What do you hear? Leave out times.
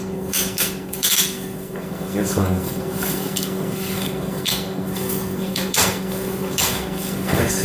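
Ratchet buckle on a boat cover's tie-down rope clicking as the rope is pulled through and tightened, the rope catching in the buckle's grooves.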